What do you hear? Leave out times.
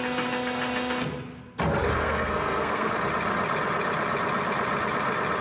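LeBlond Servo Shift lathe headstock.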